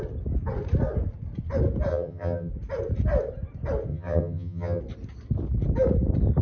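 Dog barking in a quick run of short, yelping barks, about two a second, pausing briefly before a last bark, with a sharp knock at the very end.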